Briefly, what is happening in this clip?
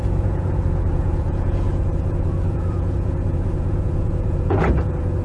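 Steady low rumble of an idling vehicle engine.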